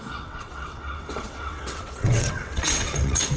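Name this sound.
door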